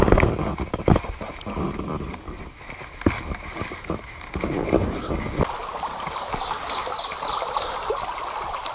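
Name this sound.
creek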